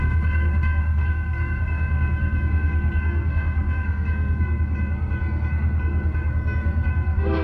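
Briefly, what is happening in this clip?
Diesel locomotive horn sounding the grade-crossing pattern as the train approaches.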